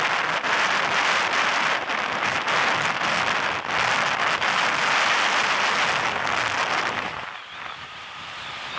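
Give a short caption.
Steady rushing wind noise buffeting the microphone of a camera on a moving bicycle, along with the bike rolling on asphalt.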